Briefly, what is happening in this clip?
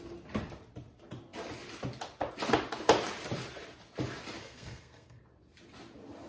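Kitchen cupboard and drawer doors being opened and shut during a search, making a series of irregular knocks and clatters with handling noise between them.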